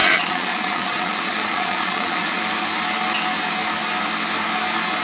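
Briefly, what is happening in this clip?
Wood lathe running with a steady motor hum.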